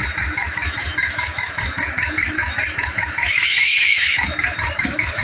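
Tractor engine running steadily under load, driving a flat belt that turns over a big old single-cylinder stationary engine's flywheels to start it. A loud hiss swells and fades about three seconds in.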